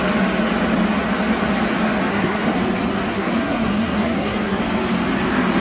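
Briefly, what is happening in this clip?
Steady machine hum with an even hiss, unchanging throughout.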